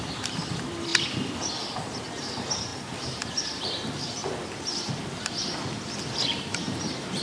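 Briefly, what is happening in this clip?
Horse's hooves striking soft sand arena footing in a steady trotting rhythm, dull thuds rather than sharp clops, with light chirping sounds above them.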